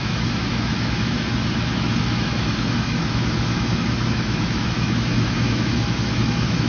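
New Holland TX 65 Plus combine harvester working in barley: a steady, unbroken drone of its engine and threshing machinery with a constant low hum.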